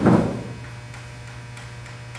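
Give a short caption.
A steady low hum throughout.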